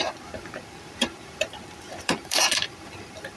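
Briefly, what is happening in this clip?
Irregular small clicks, ticks and scrapes of a screwdriver and hands working on a home theatre amplifier circuit board, a few of them sharper.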